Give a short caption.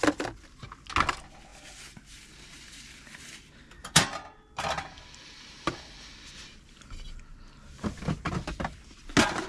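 Objects being handled and set down.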